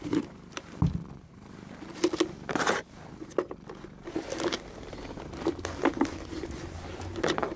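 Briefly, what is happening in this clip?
Close-miked handling of vintage camera gear: scattered sharp clicks and taps.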